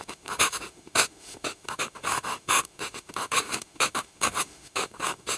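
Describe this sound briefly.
Pen tip scratching across lined notebook paper while writing Korean handwriting: a quick, uneven run of short scratchy strokes and tiny taps, one per pen stroke.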